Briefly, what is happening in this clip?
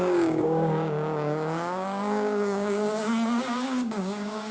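A succession of small rally cars at full throttle on a tarmac stage: each engine revs up and drops back again and again through the gear changes as the car passes, with tyres squealing in the corners.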